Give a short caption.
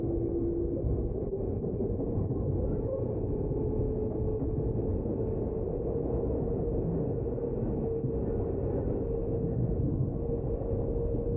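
Onboard running sound of a Tokyu 9000 series electric train with early Hitachi GTO-VVVF traction equipment: a steady rumble of wheels on rail under a motor whine that rises slowly in pitch as the train gathers speed.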